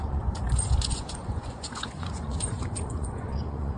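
A small dog moving about, its collar tag jingling in light, scattered clicks over a low rumble on the microphone.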